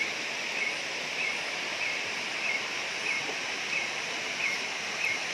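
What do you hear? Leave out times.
Rocky forest stream rushing steadily over stones.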